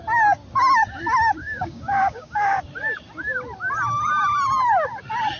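Two-week-old American Pit Bull Terrier puppy whimpering: a rapid string of short, high cries that rise and fall, with one longer drawn-out whine about three and a half seconds in.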